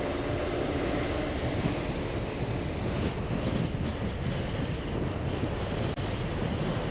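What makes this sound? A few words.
wind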